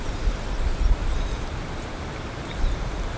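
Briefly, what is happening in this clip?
Steady high-pitched drone of insects in the trees, one constant whine.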